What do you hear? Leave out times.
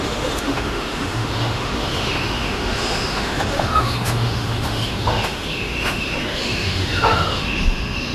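Outdoor ambience of birds chirping and whistling now and then over a steady low background noise.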